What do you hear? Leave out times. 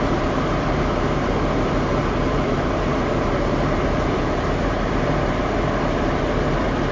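Two bathroom fan heaters running together, mixed with rain: a steady rush of fan noise with a low motor hum.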